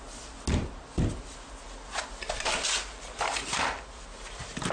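Two dull knocks about a second apart as a Fermacell gypsum-fibre floor board is set and pressed into place on the floor. These are followed by lighter scattered taps and rustling as screws are picked out of a small cardboard box.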